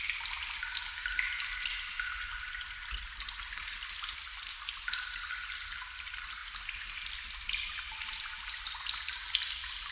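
Water dripping steadily into water: a dense patter of small drops, many landing with short, pitched plinks.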